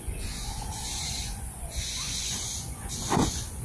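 A wooden cricket bat strikes a ball with a single sharp crack near the end, about half a second after a duller thud. A faint, pulsing high hiss runs underneath.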